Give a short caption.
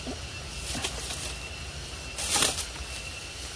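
A hooked tilapia thrashing and splashing at the water's surface as it is reeled to the bank.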